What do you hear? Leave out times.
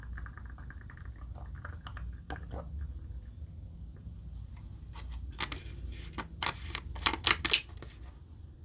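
A bottle of bagel sesame seasoning being shaken over a plate of food, rattling in short bursts as seeds scatter onto the food. A steady low hum runs underneath.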